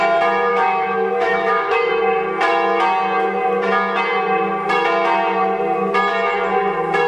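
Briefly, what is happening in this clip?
A ring of swinging church bells tuned in a diatonic scale of E-flat pealing together.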